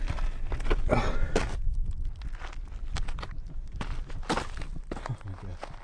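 Footsteps and hand-holds scrabbling on crumbly rock during a steep climb, with hard breathing, over wind rumbling on the microphone. The scuffs come as many short scrapes and knocks and grow quieter near the end.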